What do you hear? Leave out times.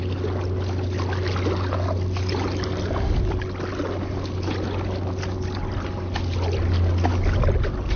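Surfski paddling: paddle blades dipping and splashing and water rushing along the hull, over a steady low rumble on the camera microphone.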